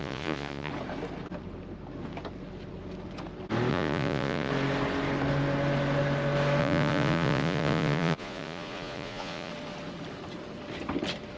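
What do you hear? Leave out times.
Small boat's engine running steadily at low revs, with scattered knocks and clatters from crab pots being handled.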